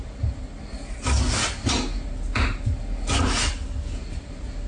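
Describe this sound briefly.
A knife cutting a raw potato into fry strips, each stroke ending in a knock on the cutting board; about seven cuts at uneven intervals.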